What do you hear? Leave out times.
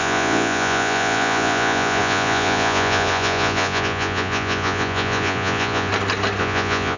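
Hafco AL250G metal lathe running.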